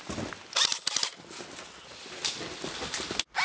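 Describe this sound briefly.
Airsoft guns firing: scattered sharp cracks and short quick strings of shots.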